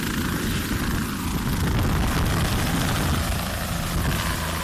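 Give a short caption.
Bell 407 helicopter lifting off and departing.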